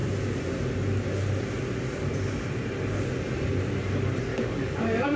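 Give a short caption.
Steady low machine hum with a steady higher tone over it, typical of indoor equipment such as fans or appliances.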